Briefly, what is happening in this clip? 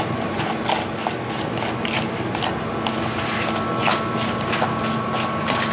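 Wooden chopsticks clicking and tapping against ceramic plates and a bowl as shredded vegetables and shrimp are picked up and tossed with flour, over a steady background hum.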